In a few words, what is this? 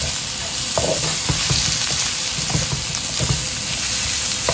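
stir fry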